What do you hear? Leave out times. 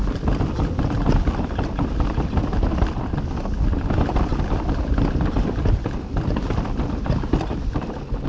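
Enduro mountain bike rolling along a forest trail: tyres running over dirt and roots, with a constant rumble and dense rattling and knocking from the bike over the bumps.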